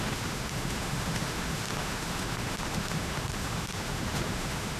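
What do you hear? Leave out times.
Steady rain ambience mixed with a fireplace: an even hiss of rain over a low rumble, with scattered sharp pops and crackles throughout.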